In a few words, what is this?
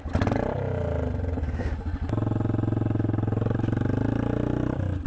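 motorcycle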